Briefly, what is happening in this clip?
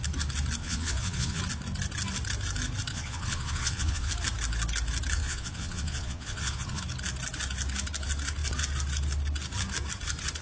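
Dumbo rat licking water: a rapid, even run of small ticks, one for each lick.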